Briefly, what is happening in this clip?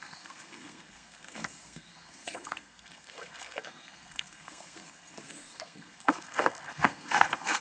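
A canoe being paddled: irregular paddle splashes and drips.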